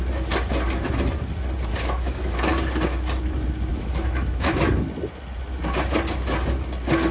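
Komatsu PC78US mini excavator's diesel engine running, with a steady low hum under irregular mechanical clicking and knocking as the boom and arm move.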